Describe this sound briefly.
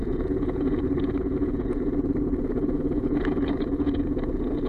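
1996 Yamaha Wave Raider's 1100 cc two-stroke triple running at speed on the water.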